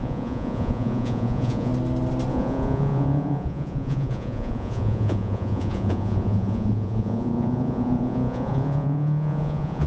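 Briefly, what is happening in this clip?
A Peugeot 206 S16's 2.0-litre four-cylinder engine heard from inside the cabin while lapping a track.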